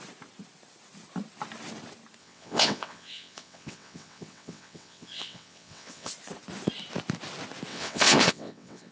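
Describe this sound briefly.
Plush toys being bashed together in a mock fight.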